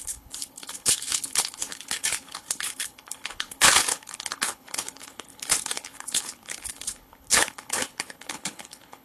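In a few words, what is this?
foil wrapper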